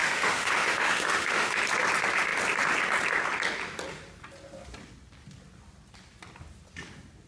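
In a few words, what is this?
applause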